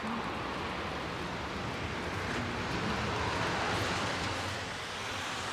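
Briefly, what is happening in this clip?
Street traffic on a wet road.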